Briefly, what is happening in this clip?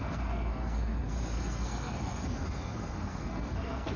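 Subway train at an elevated station: a steady low rumble from the cars.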